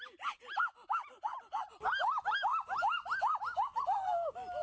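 Boys' high-pitched excited shouting: rapid squeaky yelps, about four a second, ending in a longer falling wail.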